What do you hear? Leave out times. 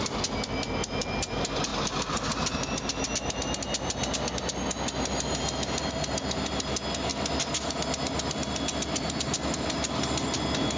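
Two diesel-electric freight locomotives running as they pull away, with a whine that rises in pitch as they gather speed.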